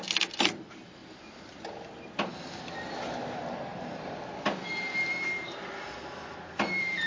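John Deere L340 square baler's knotter mechanism being turned slowly by hand through a manual tie cycle: a few sharp metallic clicks as its parts move, with brief high squeaks about five seconds in and again near the end.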